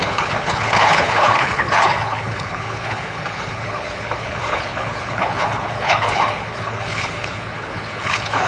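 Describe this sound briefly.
Hitachi Zaxis excavator's diesel engine running steadily while its demolition grab tears into a bungalow's timber roof and walls.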